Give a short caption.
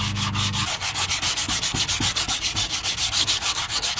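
Hand-sanding cured body filler with 220-grit sandpaper.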